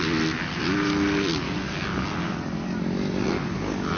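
MX1 motocross bikes running on the dirt track, their engines revving up, holding and dropping back twice early on as riders throttle through a section, over a steady low rumble of other bikes.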